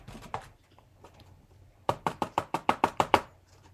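A quick run of about ten sharp taps on a glossy card stock card, about two seconds in, knocking loose excess clear embossing powder. Before it, a few faint ticks and rustles as the card is tipped.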